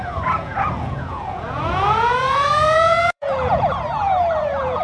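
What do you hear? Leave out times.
Several emergency-vehicle sirens, among them a fire truck's, sounding at once in overlapping rising and falling wails.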